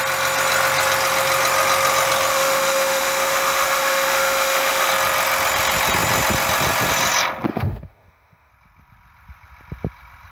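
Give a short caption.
John Deere tractor's diesel engine idling up close, with a steady whine over the running.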